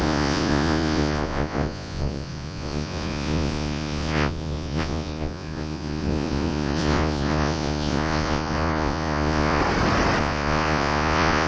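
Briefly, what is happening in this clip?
Small motorbike engine running while riding, its pitch dipping and climbing again several times as the revs change.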